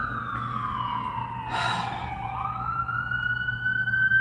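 Ambulance siren in a slow wail, its pitch sliding down for about two seconds and then rising again, heard from inside a car. A brief noisy blast about two seconds in, at the low point of the wail.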